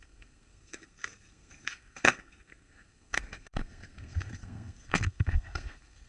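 Skateboard on concrete: the wheels rolling with a low rumble in the second half, and several sharp clacks of the board hitting the ground, the loudest about two seconds in.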